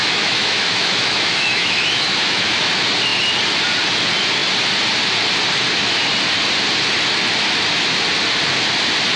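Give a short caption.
Hydraulic power unit of a Y81-series scrap metal baling press running: the electric motor and pump give a loud, even, hiss-like noise with no knocks or pauses.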